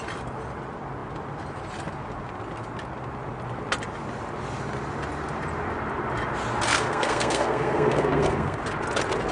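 Wood fire crackling in a small folding metal camp stove, with a few sharp pops over a steady low rumble. In the second half, a busier, louder stretch with metallic clinking comes as the thin aluminium windscreen is shifted and laid over the fire.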